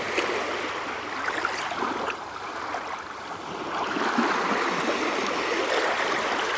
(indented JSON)
{
  "title": "waves of Nida, binaural sea",
  "date": "2011-11-16 13:28:00",
  "description": "binaural recording of soft sea waves",
  "latitude": "55.30",
  "longitude": "20.97",
  "timezone": "Europe/Vilnius"
}